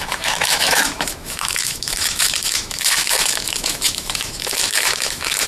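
Crinkling of a baseball card pack wrapper being handled and opened by hand, coming in irregular spells of sharp crackles, the densest about two and a half and four and a half seconds in.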